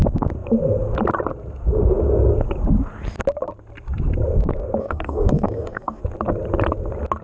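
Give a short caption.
Muffled underwater gurgling and sloshing picked up by a camera in a waterproof housing below the surface. It comes in uneven surges with many sharp clicks and knocks, over a low rumble.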